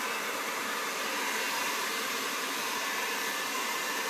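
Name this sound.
hair dryer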